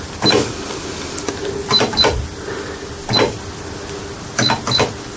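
Keys pressed one at a time on a Sharp XE-A207B cash register's keypad, about six presses spread unevenly, each a short click with a brief high beep, as letters of a product name are entered.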